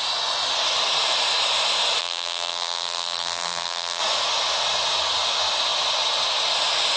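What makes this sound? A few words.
static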